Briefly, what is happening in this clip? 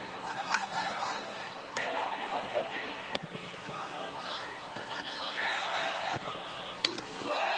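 Live pitch sound of a football match with no crowd: players' shouts and calls, with a few sharp kicks of the ball.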